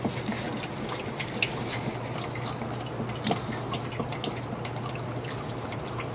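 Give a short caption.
Water-soluble cutting fluid trickling and dripping from an upturned plastic gallon jug into a band saw's coolant tank, in many small irregular drips, over a low steady hum.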